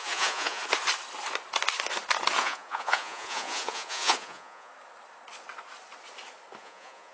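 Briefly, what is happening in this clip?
Shredded paper filler and tissue wrapping rustling and crackling as a canvas tote bag is unwrapped and lifted out of a cardboard box.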